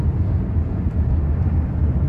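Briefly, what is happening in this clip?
ThyssenKrupp traction elevator car riding up its hoistway on an express run past the unserved floors: a steady low rumble of travel noise heard inside the cab.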